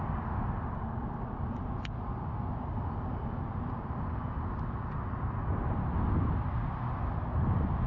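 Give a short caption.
Steady wind noise buffeting the microphone, over a constant low background hum.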